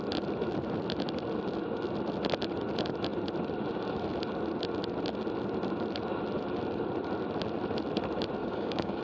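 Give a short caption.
Steady wind and road noise picked up by a camera riding on a road bicycle, a rough rumble with many small ticks and rattles throughout.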